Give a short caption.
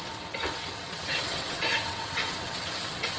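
Ingredients sizzling in hot coconut oil in a pan, with the steady hiss of frying broken by repeated short scrapes of a spoon stirring them.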